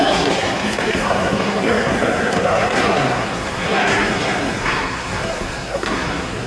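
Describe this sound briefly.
Indistinct chatter from players, echoing in a gymnasium, with scattered knocks of sticks and a ball on the hardwood floor and a few short high squeaks.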